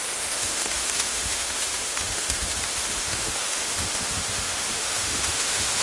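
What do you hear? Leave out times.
Steady rain pattering on vegetation, an even hiss with fine ticks, over a low rumble that comes and goes.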